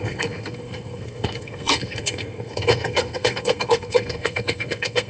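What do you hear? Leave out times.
A person eating close to the microphone with chopsticks: chewing on cup jjajang ramen noodles, fried egg and pan-fried dumplings, with a few loud slurps and chopstick clicks. A faint steady hum runs underneath.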